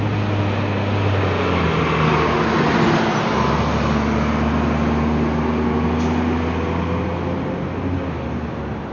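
Road traffic passing on a multi-lane city street: cars and SUVs driving by with engine hum and tyre noise. It is loudest about one and a half to three and a half seconds in and slowly eases after that.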